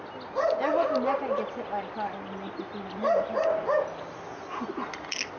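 A dog barking and yipping in two short runs, about half a second in and again about three seconds in, with a sharp click near the end.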